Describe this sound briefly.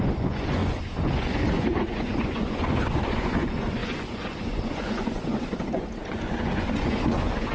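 Wind buffeting the microphone over a continuous rumble and rattle, with many small knocks, from a mountain bike riding over a rough trail.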